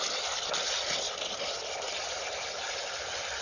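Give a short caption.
Garden hose water running steadily into a diesel particulate filter canister and pouring out the bottom onto gravel, a constant splashing rush: the clogged filter being flushed of soot with plain water.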